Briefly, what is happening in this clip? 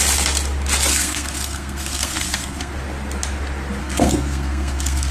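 Thin tissue wrapping paper rustling and crinkling in irregular bursts as it is handled and smoothed flat by hand.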